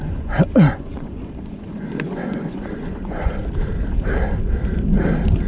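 A mountain bike racer's heavy, rhythmic panting, roughly one breath a second, over low wind and trail rumble on a helmet camera's microphone. About half a second in comes a short tone that slides downward, the loudest sound here.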